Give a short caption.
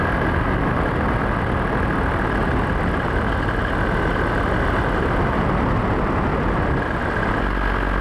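Paramotor engine and propeller running steadily in flight, its pitch wavering slightly, with wind rushing past the microphone.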